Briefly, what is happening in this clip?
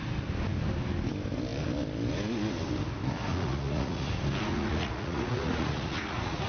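Sidecar motocross outfits' engines revving hard as they race past, the pitch rising and falling over and over.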